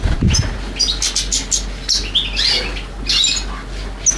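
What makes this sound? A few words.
goldfinch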